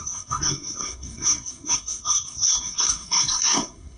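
A thin metal blade sawing through a crisp apple: a run of irregular crunching and rasping, loudest near the end as the apple splits into halves.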